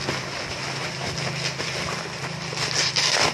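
Bubble wrap crinkling and rustling in hands as a package is unwrapped, with small crackles throughout and one louder rustle a little before the end.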